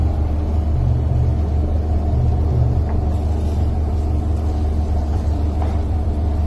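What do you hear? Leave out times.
Steady low machine hum, with a few faint light clicks from a plastic ladle working through a thick tomato-onion masala and breadcrumbs in a non-stick pan after water is added.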